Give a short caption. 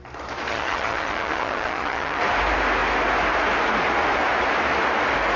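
Audience applauding.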